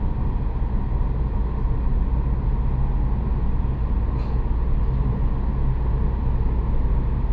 Yuanlin City, Changhua County - In a railway carriage
In a railway carriage, from Yuanlin Station to Yongjing Station
Changhua County, Taiwan, 12 May 2016